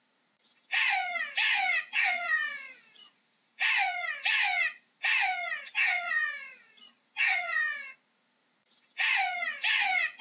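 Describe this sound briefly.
Jackal yelping.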